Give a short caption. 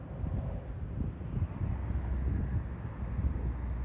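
Wind buffeting the microphone in uneven gusts, over the sound of passing road traffic.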